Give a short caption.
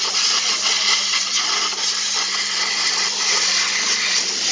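High-pressure water jet hissing as it blasts caked mud off a Kubota walk-behind tractor's engine and frame, the spray spattering on the metal, over a steady low hum.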